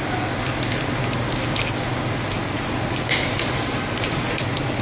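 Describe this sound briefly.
A few small, sharp clicks and taps from fingertips handling the new battery's tiny plastic connector on a tablet's circuit board.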